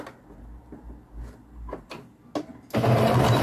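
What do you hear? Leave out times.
A few faint clicks.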